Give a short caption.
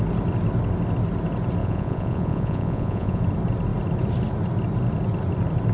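Steady low rumble of a Mazda 3 rolling slowly, heard from inside the cabin: engine and tyre noise.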